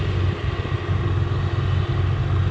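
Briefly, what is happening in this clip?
Crane ship's engine and grab-bucket winch running with a steady low hum, overlaid by short high metallic squeals and a few sharp clanks as the clamshell grab is worked on its cables.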